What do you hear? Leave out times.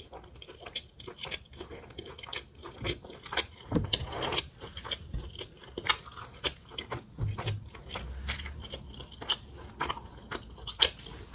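A person chewing and biting into a crispy fried chicken sandwich, with many small crunches and mouth clicks throughout.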